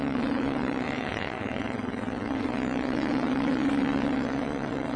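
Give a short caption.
Dual-sport motorcycle's single-cylinder engine running at a steady trail speed, heard from the rider's own bike.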